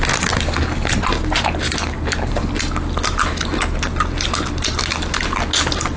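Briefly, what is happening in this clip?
Close-up eating of ice cream bars and kulfi by several people: many short bites and wet mouth clicks.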